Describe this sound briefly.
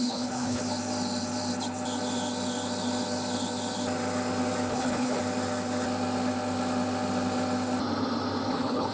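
Metal lathe running and turning a steel bolt with a carbide insert cutting tool: a steady motor hum and whine under the cutting, changing abruptly a few times.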